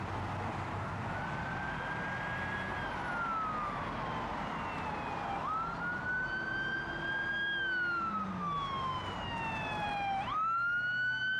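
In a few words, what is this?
siren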